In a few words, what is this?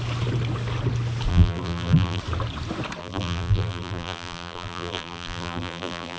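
trolling motor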